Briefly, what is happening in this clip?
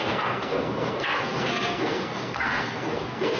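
A man chewing a crispy double-fried chip close to a clip-on microphone.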